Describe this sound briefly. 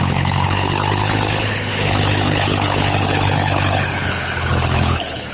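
Tractor's diesel engine running while pulling a trailer along a sandy track.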